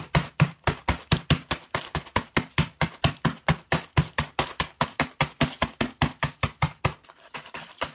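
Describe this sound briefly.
Plastic biscuit packaging crinkling and rustling.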